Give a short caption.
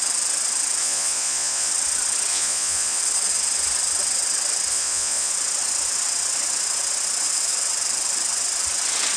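Steady high-pitched insect drone in the forest, with a few light knocks.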